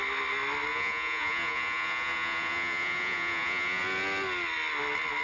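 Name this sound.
car engine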